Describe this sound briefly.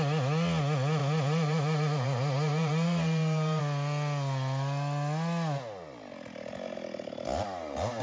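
Two-stroke chainsaw cutting into the soft wood of a kapok trunk, its engine pitch rising and dipping as the chain bites under load.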